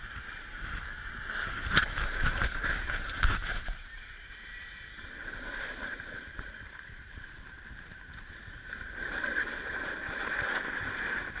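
Snowboard sliding over packed snow: a continuous scraping hiss with a low rumble of wind on the microphone. Two louder bumps come about one and a half and three seconds in.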